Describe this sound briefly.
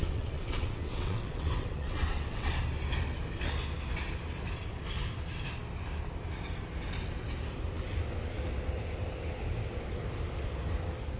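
Intermodal freight train climbing the grade as its cars roll past: a steady low rumble of wheels on rail.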